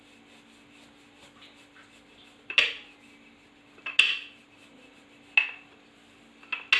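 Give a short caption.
Wooden rolling pin clacking against a marble countertop as dough is rolled out: five sharp knocks.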